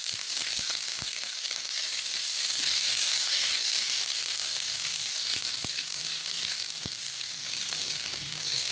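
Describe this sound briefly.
Garlic sizzling in butter in a hot wok, a steady frying hiss.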